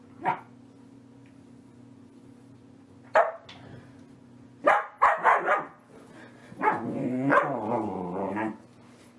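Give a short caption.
German Shepherd puppy barking and growling in a series of bouts with pauses between.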